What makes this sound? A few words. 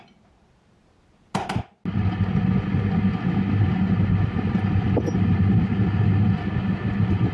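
drill press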